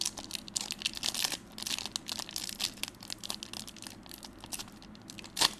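Foil booster pack wrapper crinkling and crackling in the fingers as it is worked at and torn open, with a louder rip a little before five and a half seconds in.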